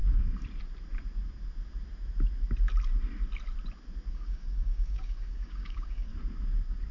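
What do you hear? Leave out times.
Water splashing and lapping against a stand-up paddleboard in irregular washes, with a few sharp ticks, over a steady low rumble.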